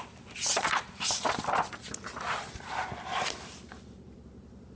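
Pages of a hardcover picture book being opened and turned: a loud paper swish about a second in, then several smaller rustles of handling, going quiet for the last couple of seconds.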